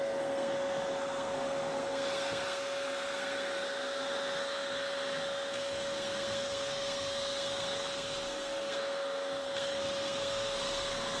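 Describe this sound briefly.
Shop vacuum hooked to a Kreg pocket-hole jig running steadily with a constant whine.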